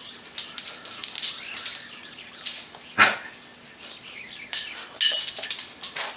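A bimetal yo-yo and its string being thrown through freehand counterweight tricks: a run of brief, irregular swishes as the string and spinning yo-yo whip through the air, with one longer falling whoosh midway. A single sharp click about five seconds in is the loudest sound.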